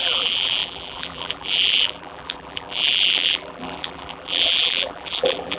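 Hiss from a 433 MHz superregenerative receiver module played through a small speaker, cutting out and coming back about three times, with a few short clicks: the hiss goes quiet whenever the nearby FM handheld transmits, the receiver quieting on the carrier.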